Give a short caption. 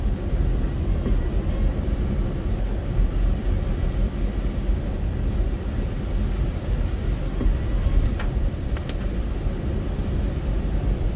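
A car driving on a wet road, heard from inside the cabin: a steady low rumble of engine and tyres, with a few faint single clicks.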